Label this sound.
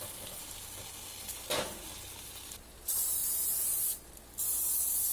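spray can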